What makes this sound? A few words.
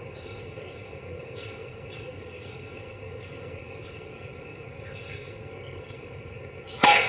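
air rifle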